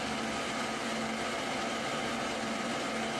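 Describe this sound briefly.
Swimming-pool filter pump running steadily: an even motor hum with a hiss of water rushing through the pipes, while the suction line's ball valve is closed little by little.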